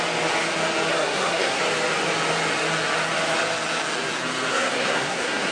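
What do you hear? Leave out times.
A pack of winged sprint cars racing on a dirt oval, several engines revving together, their pitch rising and falling as they run through the turns.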